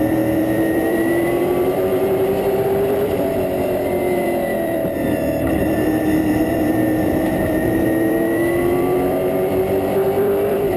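Stock car engine heard from inside the cockpit, running hard; its pitch climbs slowly for about four seconds, drops back about five seconds in, then climbs again and eases off near the end.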